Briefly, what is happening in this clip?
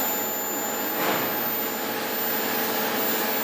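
Induction forging furnace running: a steady rushing machine noise with a faint, thin high-pitched whine over it.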